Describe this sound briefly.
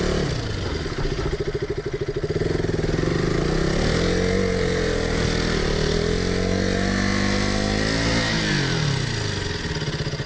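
Off-road motorcycle engine revving hard, rising and falling in pitch again and again as the bike labours up a very steep trail.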